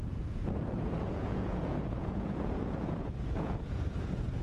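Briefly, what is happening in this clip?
Wind rushing over a helmet-mounted camera's microphone on a motorcycle at road speed.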